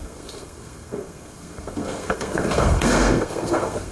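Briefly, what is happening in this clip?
Knocks and clatters of interior doors being opened and shut, among them a closet door, in a small room.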